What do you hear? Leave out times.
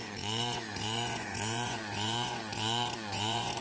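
Stihl two-stroke chainsaw ripping lengthwise through a log to cut boards.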